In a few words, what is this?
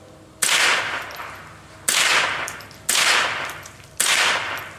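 rifle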